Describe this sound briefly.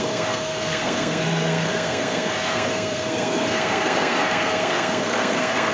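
Truper ASP-06 23-litre wet/dry shop vacuum running as a blower, its hose on the rear exhaust port, blowing air through its cloth filter to clean it. A steady motor whine with rushing air that flutters unevenly.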